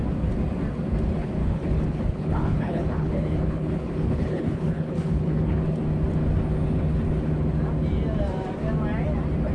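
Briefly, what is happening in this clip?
Steady drone of a coach bus's engine and road noise, heard from inside the passenger cabin while the bus drives along, with faint voices over it.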